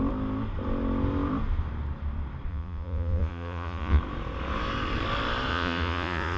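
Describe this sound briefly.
Dirt bike engine heard from the rider's helmet camera, revving up and falling back again and again as the bike is ridden hard over a rough track, with a constant low rumble and occasional knocks and clatter from the bumps.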